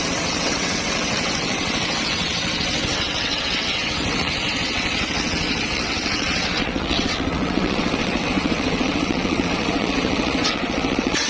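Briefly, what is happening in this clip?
Homemade circular saw bench running as it rips a waru log into battens.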